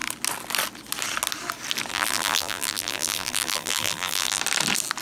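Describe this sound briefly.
Plastic snack packet crinkling and crackling as it is handled and pulled open by hand.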